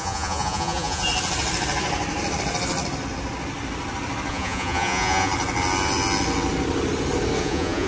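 Street traffic: a road vehicle's engine runs close by, a little louder from about halfway through, with passers-by talking.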